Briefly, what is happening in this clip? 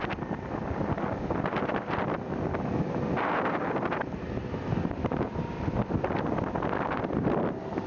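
Inflatable boat's outboard motor running at speed, with wind buffeting the microphone and water spraying off the hull.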